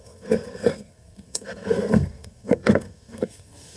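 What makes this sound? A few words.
slime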